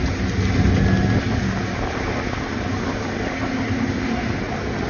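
Low rumble of a motor vehicle passing on a city street, loudest in the first second and a half, then settling into a steady traffic drone.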